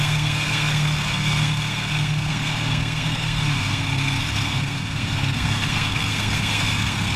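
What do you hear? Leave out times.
Kawasaki ER-6n's 649 cc parallel-twin engine running steadily on the move, with wind noise rushing past.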